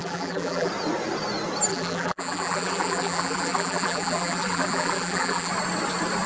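Outdoor ambience of insects: a faint chirp repeating about every half second, broken by a sudden cut about two seconds in, then a steady high-pitched insect trill over a low background hum.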